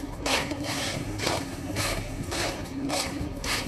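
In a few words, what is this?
ratchet wrench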